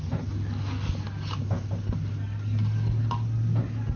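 A clock ticking about once a second, sharp even clicks over a steady low hum.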